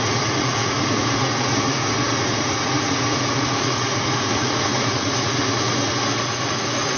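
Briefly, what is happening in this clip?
Boxford metal lathe running steadily while turning down the diameter of a workpiece supported on a live centre.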